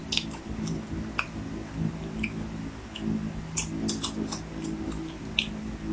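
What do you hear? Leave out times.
A person chewing popcorn, with irregular crisp crunches and clicks.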